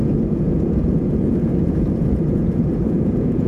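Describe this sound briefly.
Airbus A320 cabin during the takeoff roll into liftoff: the engines at takeoff thrust give a loud, steady low rumble with faint whining tones above it, unchanging throughout.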